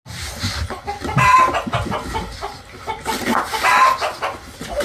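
Hens clucking in short calls, with a few light knocks mixed in.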